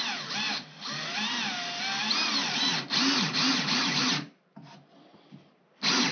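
Cordless drill driving a wide-head screw through a swivel caster's mounting plate into a speaker cabinet, its motor speed rising and falling as the trigger is eased, in three runs with short breaks. Two short bursts of the drill follow near the end.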